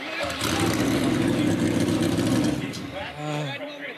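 A NASCAR Cup car's V8 engine running close by for about two seconds with a steady, pulsing note, then dying away.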